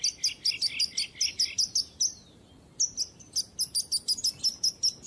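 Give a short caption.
Sparrows chirping in a fast, unbroken stream of high chirps.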